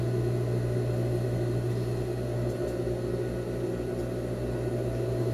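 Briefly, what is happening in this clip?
Steady low machine hum.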